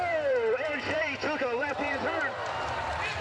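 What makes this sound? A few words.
voice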